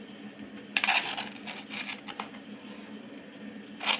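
A spoon scraping and scooping partly frozen watermelon slush, its ice crystals grating against the container in short scratchy strokes about a second in, faintly around two seconds, and again near the end, over a faint steady hum.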